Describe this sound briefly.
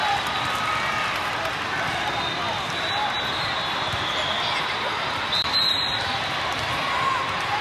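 Steady hubbub of many voices across a large hall full of volleyball courts, with the thuds of volleyballs being hit and bouncing.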